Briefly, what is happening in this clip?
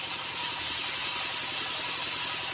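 Engine-driven bandsaw sawmill running steadily, with a high whine and the rattle of its drive and feed mechanism.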